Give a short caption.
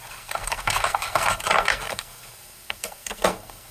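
Plastic clicking, rattling and knocking as a Radio Shack DX-440 shortwave receiver is handled and its plastic case halves are fitted back together over the circuit board. Small irregular clicks.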